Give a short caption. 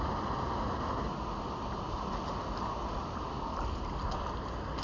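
Steady rush of river current, with wind buffeting the microphone.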